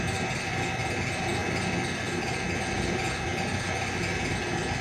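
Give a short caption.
Steady background room noise: a constant hum and hiss with a few faint steady tones, unchanging throughout.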